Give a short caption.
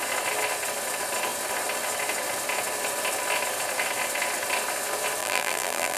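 Myford lathe running slowly in back gear, its spindle turning at about 30 rpm: a steady mechanical whir of the motor, belt drive and meshing gears, with light clicking.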